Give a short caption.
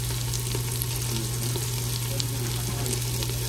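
Sliced onions frying in olive oil in a large pot: a steady sizzle with scattered small crackles, over a steady low hum.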